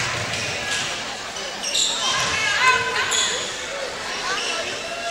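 Basketball dribbled on a hardwood gym floor, with a cluster of short sneaker squeaks in the middle and crowd voices around the court.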